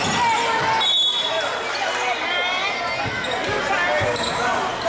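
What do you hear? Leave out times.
A basketball being dribbled on a hardwood gym floor, with spectators talking over it and the echo of a large hall.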